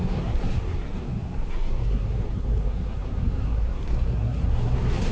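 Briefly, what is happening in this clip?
1995 Hino Rainbow city bus heard from inside the cabin while driving: a steady low diesel rumble.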